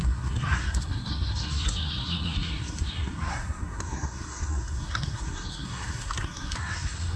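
Small twig fire in a Firebox stove crackling with a few sharp pops, over a steady low rumble and birdsong.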